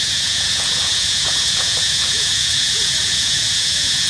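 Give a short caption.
Steady high-pitched insect chorus.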